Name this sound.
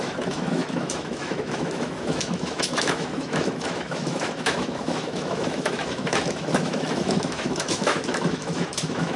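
mahjong tiles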